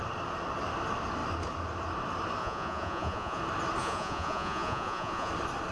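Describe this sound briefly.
Z-class tram running along the street, heard from inside the cabin: a steady rumble of wheels on the rails and running gear.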